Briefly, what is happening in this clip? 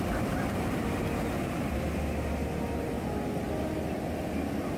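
Rough sea surf breaking on a sandy beach: a steady, dense rush of waves.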